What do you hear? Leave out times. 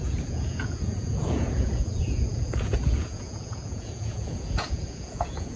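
Steady, high-pitched chorus of insects holding two even tones.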